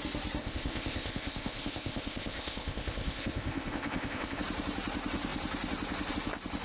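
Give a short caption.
Engine of a homemade circular-saw sawmill running steadily with a fast, even pulsing beat while its large blade spins.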